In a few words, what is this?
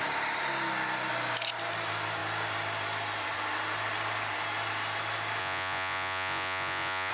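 motorcycle engine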